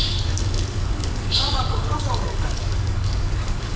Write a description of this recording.
tallinn, former prison patarei, inner yard, swallows